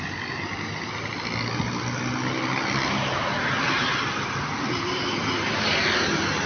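Road traffic on a busy city street: the engine hum and tyre noise of vehicles going by, getting louder after a couple of seconds.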